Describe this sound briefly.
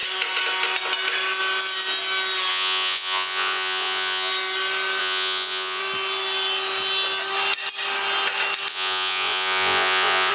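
Thickness planer on a combination woodworking machine running steadily while planing wooden boards. Its cutterhead gives a steady whine over the noise of shavings being cut.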